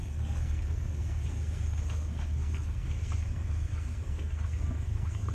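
A steady low hum with faint scattered rustles and clicks over it.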